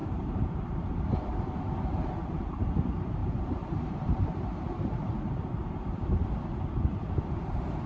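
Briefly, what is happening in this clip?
Road noise of a moving car: a steady low rumble of tyres and engine, heard from inside the car.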